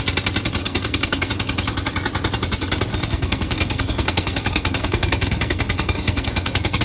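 Rock drill hammering down into bedrock: a rapid, even stream of percussive blows over a steady low drone. It stops abruptly at the very end.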